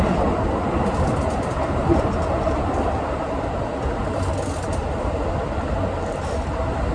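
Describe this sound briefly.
Keikyu 1000-series electric train running at speed, heard from inside the front car: steady rumble of wheels on rail.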